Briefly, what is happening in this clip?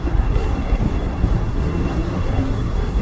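Ducati Multistrada V4S being ridden at road speed: a steady rush of wind over the microphone, with the V4 engine running underneath.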